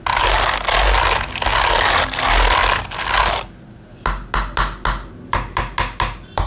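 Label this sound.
mechanical keyboard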